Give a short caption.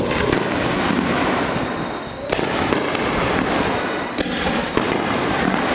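Aerial firework shells bursting overhead.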